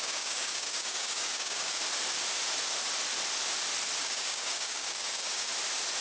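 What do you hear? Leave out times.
Steady, even rush of a fast-flowing creek's water pouring over its rocky bed.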